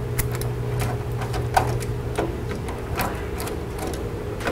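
Screwdriver working the wire terminal screws of circuit breakers: faint, scattered clicks and ticks over a steady low hum.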